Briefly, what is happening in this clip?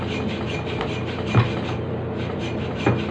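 Saw blade drawn back and forth by hand through a dense block of binaluto: a steady rasping stroke after stroke.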